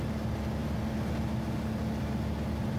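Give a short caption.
Aircraft cabin noise: engines and airflow give a steady, loud drone with a constant low hum that does not change.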